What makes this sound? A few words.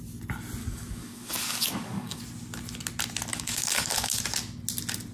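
card wrapper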